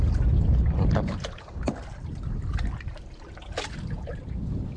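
Wind buffeting the microphone in a heavy low rumble that eases about one and a half seconds in, over water slapping around a small boat, with a few sharp knocks.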